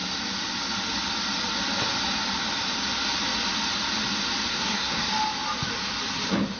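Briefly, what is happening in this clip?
GWR small Prairie tank locomotive 5542 hissing steam.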